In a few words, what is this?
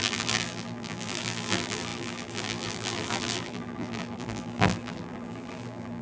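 microwave oven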